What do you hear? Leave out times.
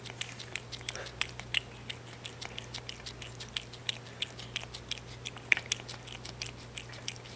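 A cat licking and nibbling at an ice cream cone right at the microphone: a quick, irregular run of wet clicks and smacks from its tongue and mouth.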